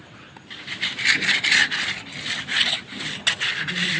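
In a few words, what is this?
painting on paper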